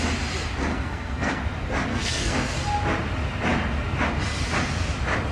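LMS Black 5 two-cylinder 4-6-0 steam locomotive working hard as it pulls away with its train, chuffing at about two exhaust beats a second over hissing steam and a low rumble.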